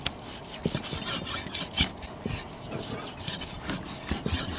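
Knife slicing pork belly: irregular cutting and scraping strokes, about two or three a second, with a sharper knock about two seconds in.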